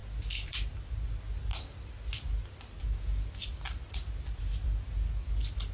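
About a dozen small, irregular clicks and crackles as a plastic piping bag is squeezed, pushing slime out of its tip into a ceramic bowl, over a steady low hum.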